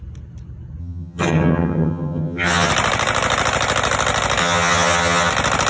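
Large cordless D-handle impact tool driving a steel helical pile into gravel ground: it starts suddenly about a second in, then about two and a half seconds in breaks into a fast, even hammering rattle of blows as the pile takes up load.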